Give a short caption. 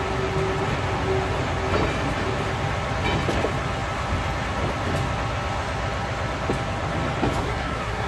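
Small heritage train running slowly over jointed track, heard from on board: a steady rumble with wheels clicking over the rail joints.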